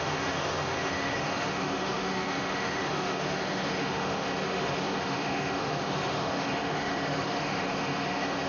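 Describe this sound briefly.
Standby diesel generator set running steadily off-load, a loud even engine drone with a steady high whine on top; it is up to voltage and frequency (417 V, 50 Hz) but supplying no power.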